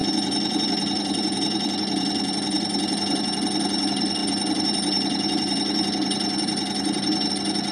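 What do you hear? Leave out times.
Machine spindle starting suddenly and running a diamond grinding disc with a steady hum.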